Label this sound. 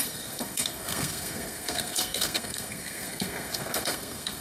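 clock movement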